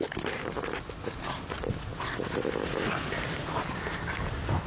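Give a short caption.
A dog panting, with irregular short, sharp sounds scattered throughout.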